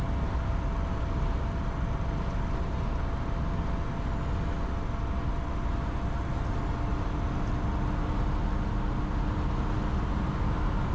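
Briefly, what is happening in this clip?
Steady in-cabin noise of an Opel Omega B 2.2 DTi cruising at motorway speed: low road and tyre rumble with a steady engine drone from the four-cylinder turbodiesel.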